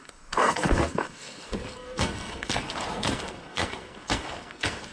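Machete chopping the branches off small trees: a few quick hits, then a steady run of single strokes about two a second.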